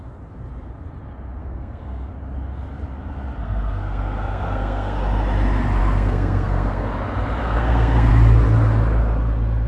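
A motor vehicle passes by: engine hum and tyre noise swell over several seconds, peak near the end, then begin to fade.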